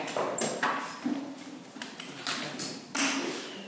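A series of sharp knocks and clicks at irregular intervals, the loudest about three seconds in.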